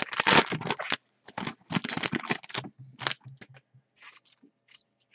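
Plastic-foil wrapper of a Panini Diamond Kings baseball card pack being torn open and crinkled, a dense rapid crackle for about three seconds. It then thins to soft scattered rustles and clicks as the cards are handled, fading out about five seconds in.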